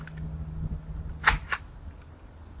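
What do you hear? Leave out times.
Hard-plastic 1911-style airsoft pistol being handled.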